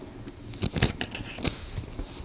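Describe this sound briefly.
Small scissors snipping through strips of designer paper to trim off the excess.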